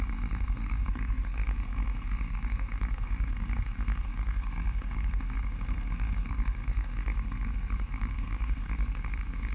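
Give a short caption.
Off-road vehicle running steadily along a trail: a constant low engine and wind rumble with an even hiss over it, holding the same pace throughout.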